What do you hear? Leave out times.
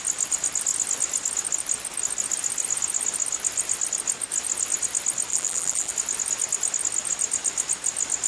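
Cricket chirping.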